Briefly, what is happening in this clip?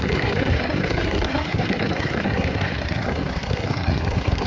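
Perkins diesel engine of a TUG MA50 baggage tow tractor running at idle with its hood open.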